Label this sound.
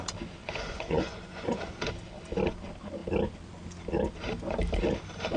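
pig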